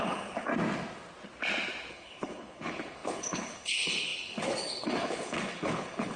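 Badminton rally: rackets striking the shuttlecock with a series of sharp cracks, mixed with shoes squeaking and feet thudding on a wooden court floor, ringing in a large hall.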